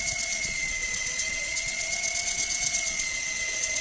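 Electric deep-drop fishing reel winding in line against the weight of a hooked fish: a steady, slightly wavering motor whine with fast mechanical ticking from the gears.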